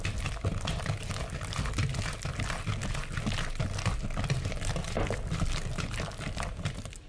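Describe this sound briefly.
Thick batter being whisked by hand in a bowl.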